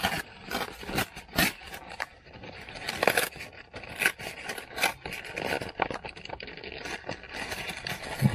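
Paperboard KFC snack box being pulled and torn apart by hand: irregular crackling, scraping and tearing of card.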